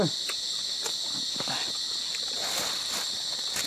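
A steady chorus of insects chirring in a constant high band, with a few scattered soft clicks and steps.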